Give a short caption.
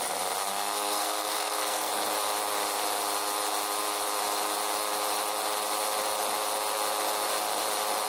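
Small motor scooter engine running while riding, with a buzzy, saw-like drone.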